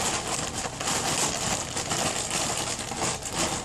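Clear plastic packaging bag crinkling and rustling in irregular bursts as a plush toy is worked out of it.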